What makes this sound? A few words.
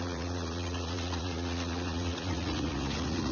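tractor engine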